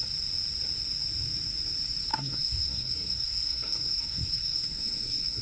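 Crickets and other night insects chirring in a steady, high-pitched chorus, with a brief faint click about two seconds in.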